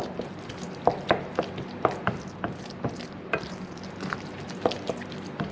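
Wooden spoon stirring a thick rice mixture in a non-stick frying pan: irregular knocks and scrapes of the spoon against the pan, two or three a second, over a faint steady sizzle.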